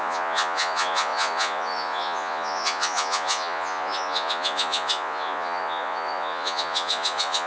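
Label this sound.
squirrel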